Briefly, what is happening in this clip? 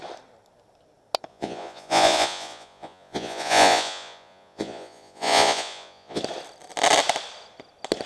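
Consumer aerial fireworks going off in a volley: a few sharp launch pops.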